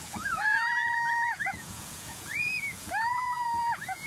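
Children's high-pitched shrieks, two long held screams and a short one between them, as fountain spray splashes down over the boat.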